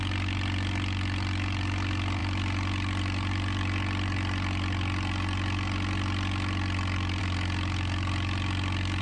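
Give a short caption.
Farmall M tractor's four-cylinder engine running steadily under heavy load as it drags a weight-transfer pulling sled, with a deep, even drone that neither bogs down nor dies.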